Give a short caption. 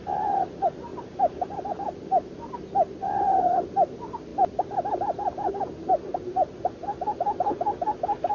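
Quail calling.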